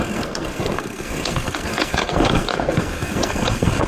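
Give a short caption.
Mountain bike rattling over a rough dirt trail, with tyre noise and a steady string of clicks and knocks from the bike.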